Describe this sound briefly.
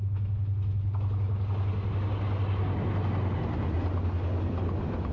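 Sagarika Express, a Bangladesh Railway meter-gauge passenger train, passing close by. A diesel locomotive's low engine hum comes first as it approaches.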